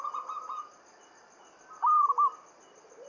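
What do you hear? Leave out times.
Zebra dove (perkutut) cooing.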